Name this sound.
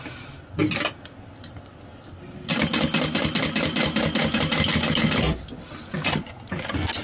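sewing machine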